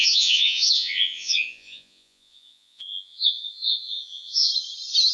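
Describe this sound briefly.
Small birds chirping.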